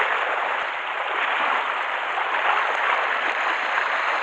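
Sea surf washing and splashing against the rocks at the water's edge, a steady wash of water.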